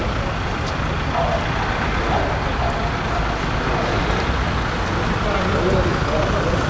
Soundscapes > Urban
20250312 JardinsMontbauInstitut Cars People Birds Annoying
Annoying, Birds, Cars, Institut, Jardins, Montbau, People